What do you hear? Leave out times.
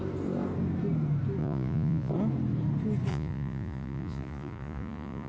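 A motor vehicle's engine passing close by on the road.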